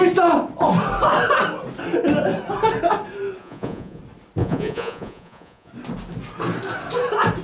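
Men's voices talking over each other and laughing.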